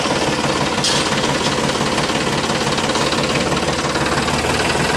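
A tractor engine idling with a steady, low, evenly pulsing chug.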